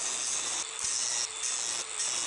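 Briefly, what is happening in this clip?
Cordless angle grinder with a worn cutting disc cutting through the steel inner race of a wheel bearing left on a front spindle.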